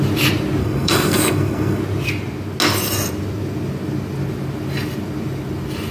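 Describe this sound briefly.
Kitchen knife cutting bread into small cubes on a stone countertop.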